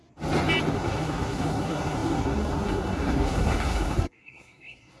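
Large Caterpillar hydraulic excavator running, a loud steady engine noise with a low hum, starting about a third of a second in and cutting off suddenly after about four seconds.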